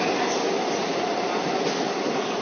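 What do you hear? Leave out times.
Seoul Metro 4000-series subway train running at speed, heard from inside the leading car.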